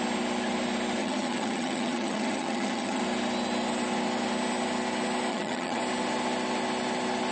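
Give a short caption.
Miele Novotronic W921 washing machine in its spin cycle, the drum spinning at a steady speed. It makes a constant hum at one unchanging pitch over a rushing noise.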